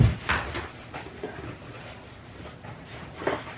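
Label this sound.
paper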